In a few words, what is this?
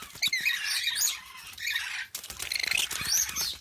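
lory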